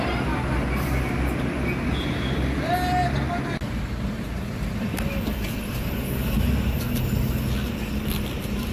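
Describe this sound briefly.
Steady low rumble of road traffic and vehicle engines at a highway toll plaza.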